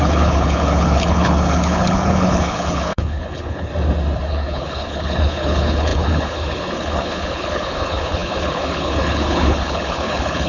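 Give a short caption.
Heavy diesel engines of earthmoving machinery running steadily with a deep, constant hum.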